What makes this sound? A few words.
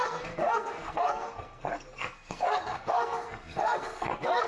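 dog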